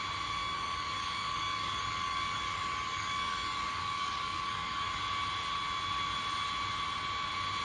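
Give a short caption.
B-52H bomber's TF33 turbofan jet engines running steadily at low power, a constant whine over a steady rush of noise.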